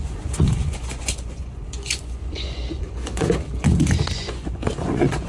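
Cardboard boxes being handled and set down on a ribbed rubber van floor mat: a scatter of light knocks and a short cardboard scrape, with one sharper knock just before four seconds in.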